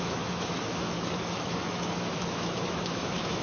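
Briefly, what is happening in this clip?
Recorded rain falling steadily, an even hiss of drops with no thunder, over a faint steady low tone.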